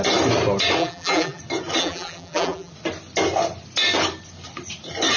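Metal spoon scraping and knocking against a metal cooking pot while stirring chicken curry, in a string of repeated strokes about one every two-thirds of a second.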